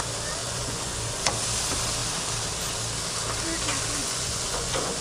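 Pork chops sizzling on a gas grill's grate: a steady hiss, with two light clicks in the first second and a half.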